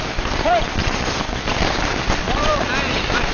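Street hockey play on a hard court: a patter of sneaker footsteps and clacks of plastic sticks and ball, heard faintly, with a few short distant shouts from players.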